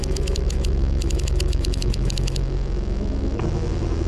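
Soundtrack of a low, steady drone with a rapid run of sharp, typewriter-like clicks, about ten a second, that pause briefly about a second in and stop about two and a half seconds in. Near the end the drone changes pitch.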